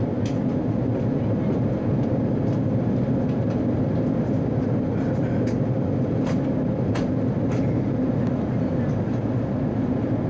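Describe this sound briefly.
Steady in-cabin noise of an Airbus A340-300 on approach, heard at a window seat over the wing: the even rumble of its CFM56 engines and the airflow over the fuselage, with a few light clicks now and then.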